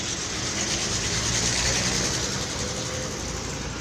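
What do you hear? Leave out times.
A steady background rumble and hiss.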